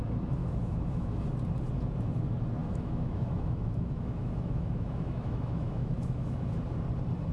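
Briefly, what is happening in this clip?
Steady engine drone and road noise of a Vauxhall Agila, heard from inside the cabin while driving along.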